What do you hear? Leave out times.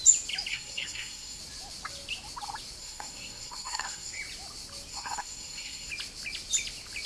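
Young Royal Palm and Broad Breasted White turkeys calling while foraging.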